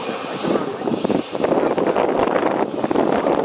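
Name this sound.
engine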